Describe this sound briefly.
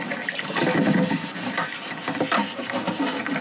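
Kitchen tap running and splashing into a stainless-steel sink as the basin is rinsed, with small knocks against the steel.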